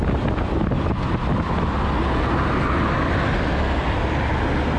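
Motorcycle on the move at road speed: a steady engine and road drone mixed with wind rushing over the microphone. A van is passing close alongside.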